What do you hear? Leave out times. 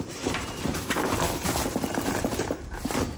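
Rustling with scattered clicks and knocks as a backpack and its packaging are handled.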